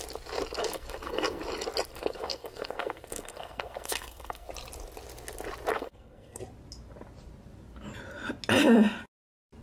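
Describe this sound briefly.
Close-miked eating: spicy instant noodles slurped and chewed wetly, with crunchy bites of crisp hash brown.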